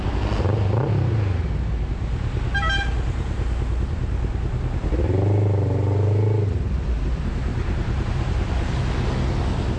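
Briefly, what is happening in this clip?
Kawasaki Ninja 650 parallel-twin engine, freshly flash-tuned and fitted with a Two Brothers aftermarket exhaust, accelerating and shifting up, its revs rising and falling again and again.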